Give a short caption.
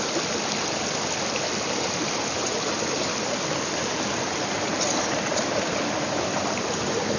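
Water rushing steadily along a small stream channel.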